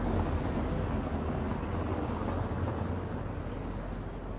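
Street traffic: a steady low rumble of motor vehicles, a little louder near the start and easing off.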